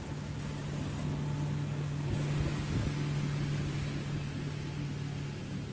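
Motorboat running close by: a steady low hum over water and wind noise, growing louder about halfway through and easing off near the end as it passes.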